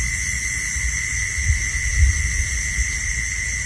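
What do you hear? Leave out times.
Steady chorus of night insects in a field, several high shrill tones held without a break, over a low rumble with a few soft thumps.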